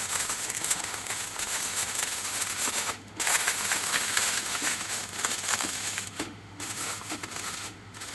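Aluminium foil crinkling and crackling as it is folded and crimped shut into a parcel, with a few short breaks.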